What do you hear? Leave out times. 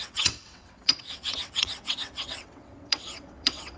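A few scattered clicks as the steel shaft is handled in the vise.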